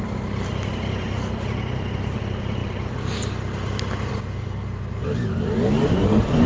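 Motorcycle engine idling at a standstill, then accelerating away about four and a half seconds in, its note rising and growing louder with wind noise building on the helmet microphone.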